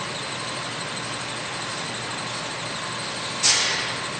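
Steady room tone: an even background hiss and hum with no speech. About three and a half seconds in, a brief sharp burst of hissing noise stands out and dies away within a fraction of a second.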